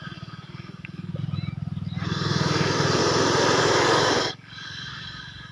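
Indian cobra, hood spread, giving a defensive hiss. A long, forceful hiss builds about two seconds in and cuts off sharply a couple of seconds later. A weaker hiss follows, over a low pulsing rumble.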